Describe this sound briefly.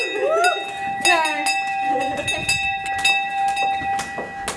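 Brass hand bell rung repeatedly by hand.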